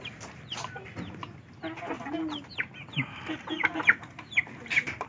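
Young Aseel Parrot chickens, about two months old, clucking and peeping: a scatter of short, high, falling calls mixed with lower clucks.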